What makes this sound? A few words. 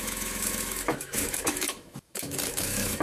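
sewing machine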